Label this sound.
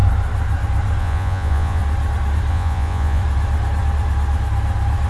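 motorcycle engine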